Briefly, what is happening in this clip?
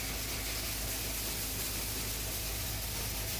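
Tractor diesel engine running steadily under load while pulling a hydraulic opener implement, a constant low hum.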